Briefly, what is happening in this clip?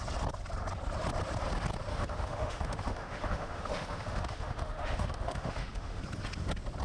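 Wind buffeting the microphone of a camera on a moving bicycle, over a steady wash of tyres on a wet, rain-soaked road. Many small knocks and ticks run through it as the bike rolls over broken, puddled pavement.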